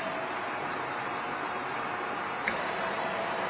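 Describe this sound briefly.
Large CW61125B heavy-duty engine lathe running.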